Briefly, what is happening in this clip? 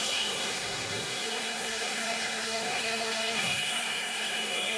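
CNC router spindle with a 2-flute 4 mm end mill milling PVC foam board.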